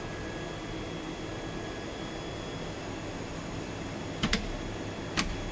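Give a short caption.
A distillery's water cooling rig running.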